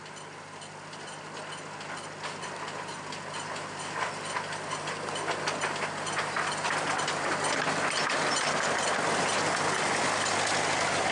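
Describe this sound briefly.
Narrow-gauge miniature railway train approaching and passing close by: the wheels clatter and click over the track while the wooden carriages rattle.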